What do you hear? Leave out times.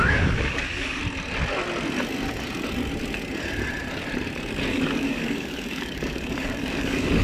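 Mountain bike rolling fast down a dirt trail: steady wind rush on the bike-mounted camera's microphone over tyres crunching on dirt.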